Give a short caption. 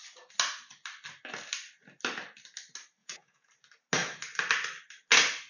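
Plastic shell halves of an Electrolux Ergorapido handheld vacuum being pried apart by hand: a series of irregular sharp plastic snaps and clicks with rattling and scraping in between.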